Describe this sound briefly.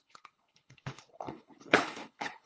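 Upper Deck Contours hockey card box being torn open and its foil packs handled.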